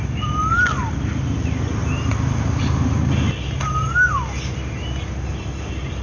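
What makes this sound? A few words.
bird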